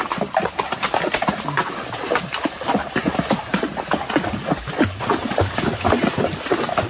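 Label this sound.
horse hooves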